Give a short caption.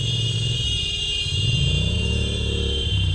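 Yamaha MT-07's parallel-twin engine idling steadily.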